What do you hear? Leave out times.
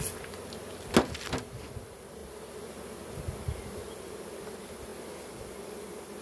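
Honeybees buzzing steadily in a steady hum over the frames of an open hive.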